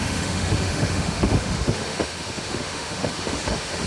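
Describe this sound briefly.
Cabin noise of an Ashok Leyland AC sleeper bus running at highway speed: a steady low rumble of engine and road, with frequent rattles and knocks from the body.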